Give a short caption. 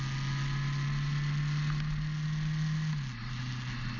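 Motorcycle engine running under way, heard from a camera mounted on the bike. Its note holds steady, climbs slowly as it pulls.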